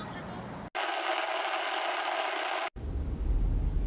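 Burst of loud hissing static, a video-glitch transition effect, that cuts in sharply about a second in and cuts out just as suddenly about two seconds later, followed by a low steady rumble.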